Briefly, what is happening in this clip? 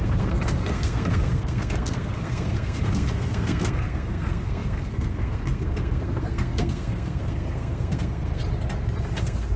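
Vehicle engine running while driving slowly along a rough dirt track, heard from inside the cab, with a few knocks and rattles over bumps.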